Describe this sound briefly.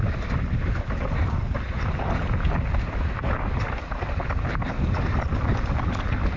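Enduro mountain bike descending fast over rough trail: wind buffeting the microphone, with tyres rumbling and frequent sharp rattles and clicks from the bike.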